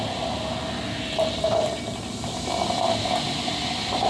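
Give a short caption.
Lemon-lime soda (Sprite) poured from a can into a plastic cup, fizzing.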